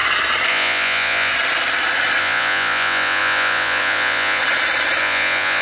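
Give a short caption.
Battery-powered hedge trimmer running steadily into a stiff, spiny shrub.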